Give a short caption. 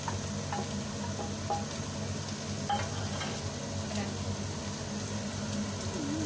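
Diced onions frying in a nonstick pan, a steady sizzling hiss.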